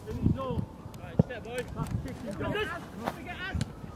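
Footballers' shouts and calls carrying across an open pitch, several voices overlapping over a noisy background. A single sharp knock sounds about one and a half seconds in.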